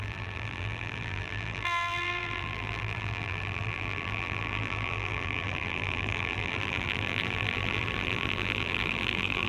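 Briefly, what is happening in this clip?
Diesel locomotives moving slowly through a station yard: a steady low engine rumble.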